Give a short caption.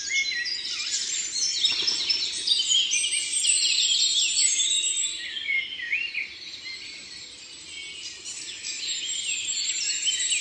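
A dense chorus of birds chirping and singing, with rapid high trills repeating throughout.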